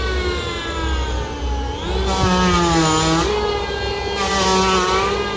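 A machine hums steadily, its pitch slowly sinking, with three short rushing bursts of noise about a second long.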